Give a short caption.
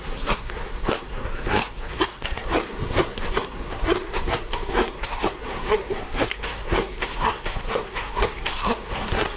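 Fluffy freezer frost ice being bitten off a block and chewed close to the microphone.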